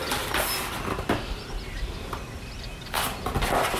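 Picture-book pages being handled and turned: soft paper rustles and light clicks at irregular moments, with a sharper knock near the end.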